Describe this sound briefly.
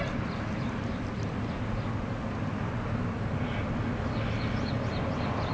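EMD WDG4 diesel-electric locomotive's two-stroke V16 engine pulling a loaded container freight train up a grade: a steady low drone that grows louder as the locomotive draws nearer.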